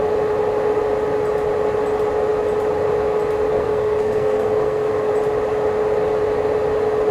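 Cooling fan of an ACME Dynamo 250 DMX scanner light running with a steady whirring noise and a steady hum-like tone; the fan is very noisy. Faint light ticks come now and then.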